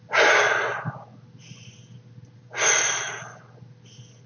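A woman taking slow, deep calming breaths, blowing out audibly through pursed lips twice, with fainter in-breaths between.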